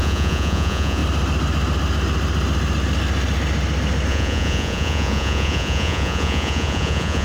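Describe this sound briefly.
ZCU-30 diesel-electric locomotive's engine running with a steady, loud low drone as it hauls the train out of the station, passing close by.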